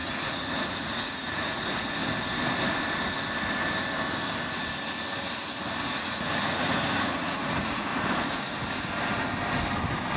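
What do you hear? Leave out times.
Eurocopter EC135 P2 helicopter running on the ground before lift-off. Its twin turboshaft engines, main rotor and Fenestron tail rotor make a steady, loud rush and whine, with thin high whistling tones.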